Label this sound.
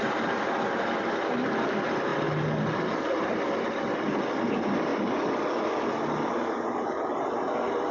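engine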